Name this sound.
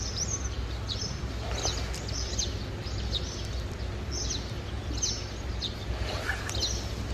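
bird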